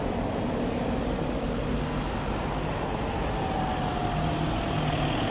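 Württemberg T3 steam locomotive standing with steam up, a steady noise heavy in the low end with no distinct beats.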